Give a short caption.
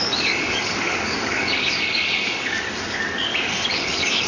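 Rainforest birds calling: many short high chirps and a few buzzy trills from several birds overlapping, over a steady background hiss.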